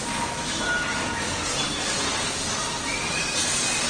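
Spooky ambient soundscape playing over the store's speakers: a steady mechanical rumble scattered with brief high-pitched metallic squeaks and creaks.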